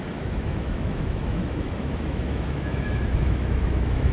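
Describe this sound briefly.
Steady rushing wind and road noise on a helmet or body camera microphone, with a low hum from the Yamaha Mio M3 scooter's engine underneath, slowly growing louder.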